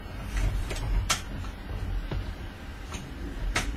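A few faint, irregularly spaced clicks and taps over a low rumble: someone moving about and handling things off camera while searching for a fallen puzzle piece.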